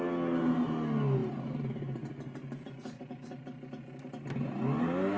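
E-bike sound generation module playing a simulated sports-bike engine through its speaker. It is held at revs, drops to idle about a second in, then climbs back up near the end as the throttle opens again. A few light clicks come during the idle.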